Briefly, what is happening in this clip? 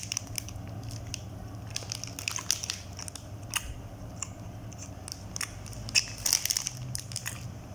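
Close-up chewing of soft bread.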